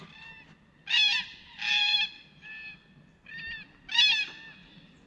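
Birds calling: a run of about six short calls spread over a few seconds, some louder than others.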